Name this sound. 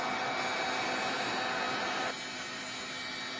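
heat gun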